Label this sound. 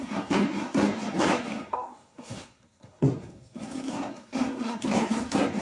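wood scraping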